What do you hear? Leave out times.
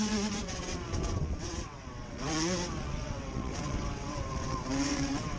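Motocross dirt bike engine heard up close from the bike itself, revving up and down again and again through the gears.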